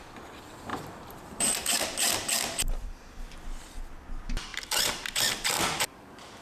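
Makita 18V cordless driver running in short rattling bursts, driving screws into a steel door hinge, with a loud knock about two and a half seconds in. The tool stops abruptly near the end.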